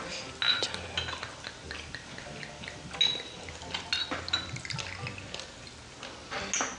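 Several sharp glass clinks with a short high ring, as a glass soju bottle and small shot glasses knock together while soju is poured. Under them, a low sizzle of pork belly on the tabletop grill.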